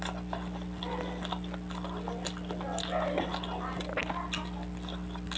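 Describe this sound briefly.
Close-miked mouth sounds of a man chewing and eating fish curry with paratha by hand, with small wet, sticky noises as his fingers work the curry and fish.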